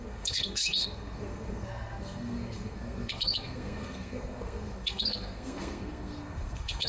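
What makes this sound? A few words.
goldfinch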